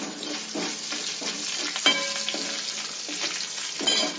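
Curry leaves and dried red chillies sizzling in hot oil in a metal kadai as a steel spoon stirs them. The spoon knocks against the pan with a ringing clink about two seconds in and again near the end.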